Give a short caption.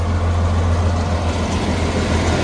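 DB class 218 diesel-hydraulic locomotive running past at close range.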